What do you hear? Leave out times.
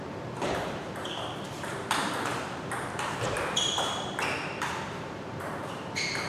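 Table tennis rally.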